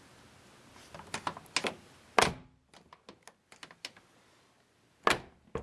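Suburban door shut twice, each time a solid thunk as the freshly Fluid Film-lubricated latch catches on the striker, with light clicks from the latch and the door button before each. The door closes a little on the tight side at the striker.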